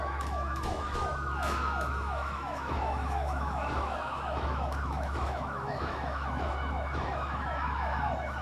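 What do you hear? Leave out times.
Emergency sirens.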